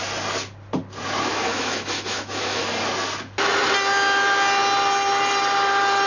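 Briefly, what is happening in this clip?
Sanding block rubbing in strokes along the edge of an OSB panel.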